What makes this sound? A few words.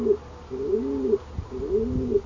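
pigeon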